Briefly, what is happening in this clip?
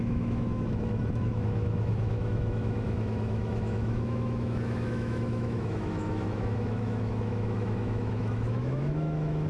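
Canal boat's engine running steadily under way.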